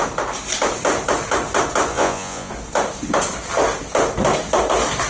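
Chalk tapping and scraping on a chalkboard as a fraction expression is written: a quick run of sharp clicks, about four a second, with a short lull a little before halfway.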